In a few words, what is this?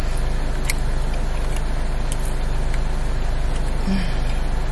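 woman humming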